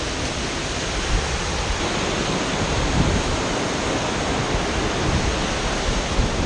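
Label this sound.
stream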